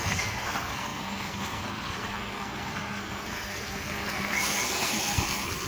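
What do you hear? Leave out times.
High-revving whine of a radio-controlled model motorcycle's small methanol (nitro) engine.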